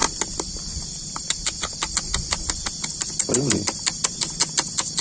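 Leopard cat kitten suckling formula from a syringe tip, making rapid wet clicks about five a second, over a steady high hiss of insects. A short vocal sound, falling in pitch, comes about three and a half seconds in.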